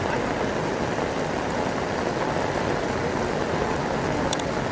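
Heavy rain falling steadily, an even hiss of downpour. Near the end come a couple of sharp clicks.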